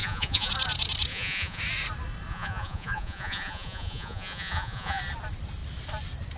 Bear River Migratory Bird Refuge at dawn
Corinne, UT, USA, 18 May 2010, 07:46